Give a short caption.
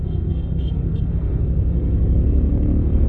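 Truck engine running with road noise heard from inside the cab.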